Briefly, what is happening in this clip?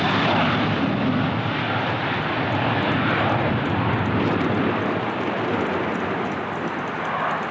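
Boeing 747-400 climbing out after takeoff, its four jet engines at takeoff thrust: a steady roar that swells as the jet passes overhead and eases as it climbs away.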